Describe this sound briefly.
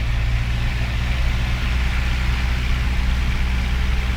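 Small single-engine piston airplane's engine and propeller running at low taxi power, heard from inside the cockpit as a steady low drone.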